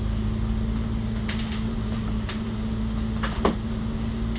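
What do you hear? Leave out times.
Double-decker bus with a Cummins L9 diesel and ZF Ecolife six-speed automatic, heard from inside the cabin.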